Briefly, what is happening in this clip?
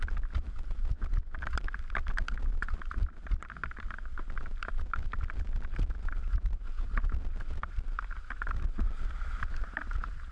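Mountain bike descending a rough, wet dirt trail: wind rumbling on the camera microphone, over a constant rattle of the bike with many sharp knocks as it runs over rocks and roots.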